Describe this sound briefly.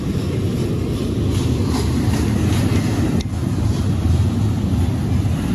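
Double-stack intermodal freight train's well cars rolling past: a steady low rumble of steel wheels on rail, with a few knocks from the cars.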